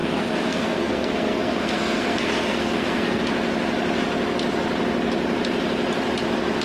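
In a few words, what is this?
ship engine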